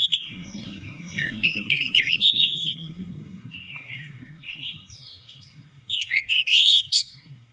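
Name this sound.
magpie-robin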